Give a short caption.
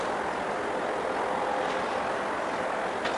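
Steady outdoor background rush by the sea, with a faint, even engine hum running through it.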